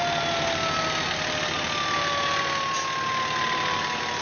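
Fire truck driving by with its siren winding down, the siren's pitch falling slowly and steadily over loud engine and road noise.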